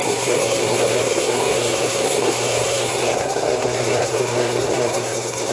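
Delta belt and disc sander running with a steady motor hum, its sanding belt rasping away the end of a small wood strip held against it under pressure.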